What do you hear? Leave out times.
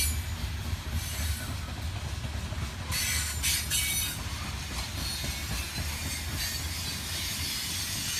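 Coal train's hopper cars rolling past on the rails: a continuous rumble of steel wheels on track.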